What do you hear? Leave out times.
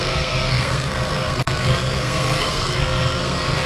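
Cordless electric dog-grooming clippers running steadily with a motor hum as the blade is worked through long white fur on a dog's leg.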